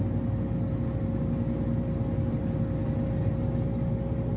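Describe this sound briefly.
Sumitomo SH210 hydraulic excavator's diesel engine and hydraulics running under working load as it digs and swings soil into a dump truck, heard from inside the cab.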